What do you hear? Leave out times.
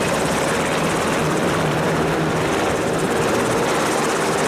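Sikorsky Seahawk helicopter running on the ground with its twin turboshaft engines driving the main and tail rotors, a steady mix of turbine whine and rotor noise.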